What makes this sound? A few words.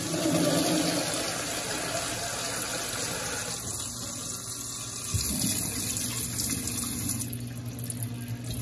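pouring water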